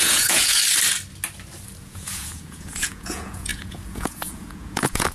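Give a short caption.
Die-cast toy cars and plastic toy track.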